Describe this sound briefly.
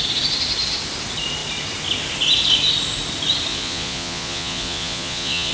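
Birds singing.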